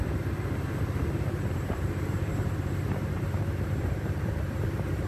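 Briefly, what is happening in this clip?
Engines of a high-speed passenger ferry running steadily underway: a loud, even drone with a low hum and a faint high whine over it.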